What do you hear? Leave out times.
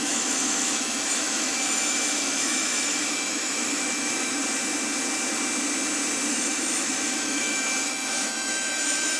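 Rover/Lucas gas turbine ground power unit running steadily at its governed speed. A continuous rushing exhaust noise with a steady whine on top.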